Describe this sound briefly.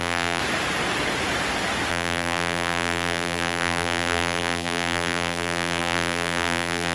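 Heavy rain falling steadily on a flooded yard and the surrounding trees: a dense, even hiss that holds without a break.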